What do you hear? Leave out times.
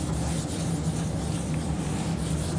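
Whiteboard eraser rubbing across a whiteboard in repeated strokes, faint, over a steady low room hum.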